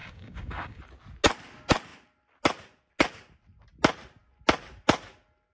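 A string of handgun shots during a practical-shooting stage: seven sharp shots fired in quick succession, roughly half a second apart, beginning about a second in, with another shot right at the end.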